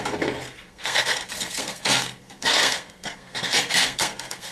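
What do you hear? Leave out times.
Glass jars and their lids clinking and knocking on a countertop as they are picked up, set down and handled.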